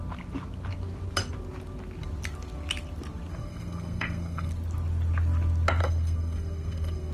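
A spoon scraping and clicking against a plate as it scoops curry and rice, with a few sharp clicks spread through.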